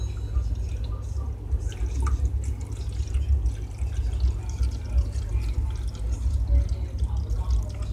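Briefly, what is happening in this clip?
Pet drinking fountain running: a thin stream of water pouring into the bowl and splashing, with steady small irregular drips and splashes over a constant low hum.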